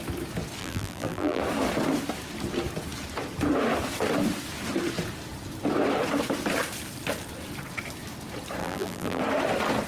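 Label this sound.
broom sweeping water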